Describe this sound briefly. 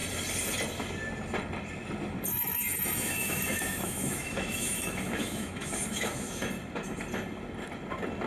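GT22 diesel-electric locomotive pulling out, its engine running with a steady low drone as it passes.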